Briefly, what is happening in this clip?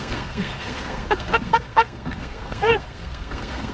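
Wind and water noise on a small boat.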